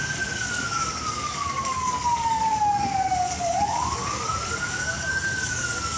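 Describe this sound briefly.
Fire engine siren wailing in a slow repeating cycle: a quick rise in pitch.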